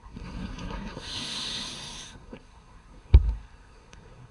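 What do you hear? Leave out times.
Scuba diver breathing through a regulator underwater.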